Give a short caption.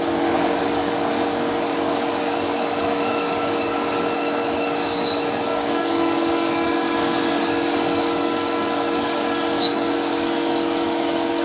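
Castaly PRO 510 CNC router running.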